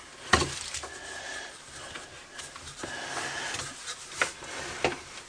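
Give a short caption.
Hands working a rubber V-belt onto the drive pulleys of a homemade belt sander and tensioning it: rubbing and scraping of belt on pulley and machine.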